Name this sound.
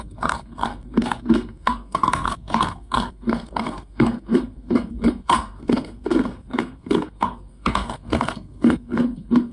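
chewing chalk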